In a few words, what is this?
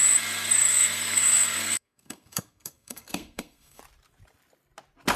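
power tool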